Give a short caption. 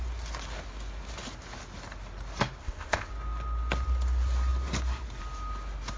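Scattered clicks and knocks of rubber traction cleats with metal studs being stretched over snow boots and fitted by hand, over a steady low rumble.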